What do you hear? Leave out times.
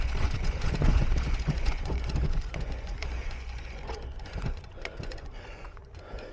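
Cyclocross bike ridden over rough ground: scattered sharp clicks and rattles from the bike.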